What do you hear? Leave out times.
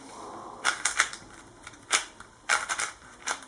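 YongJun MGC magnetic 4x4 speed cube being turned by hand during a solve: irregular plastic clacks as its layers are turned and snap into place, coming in quick runs with short pauses between.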